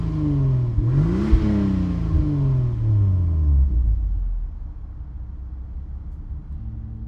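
1998 Toyota Supra Twin Turbo's 2JZ-GTE twin-turbo inline-six being revved: the revs fall from a blip, rise in a second quick blip about one and a half seconds in, then drop back to idle. The engine sound fades out over the last few seconds.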